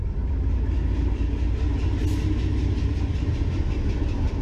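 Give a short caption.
Diesel locomotive running steadily along the track: a low engine rumble with wheel-on-rail noise and occasional clicks over the rail joints.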